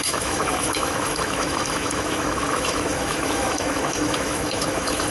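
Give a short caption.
Thick tomato sauce bubbling and popping at a simmer in a stainless steel pot, over a steady low hum.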